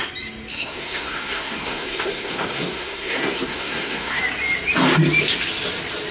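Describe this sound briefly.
Bathroom sink tap running while someone splashes water onto his face, with a couple of louder knocks.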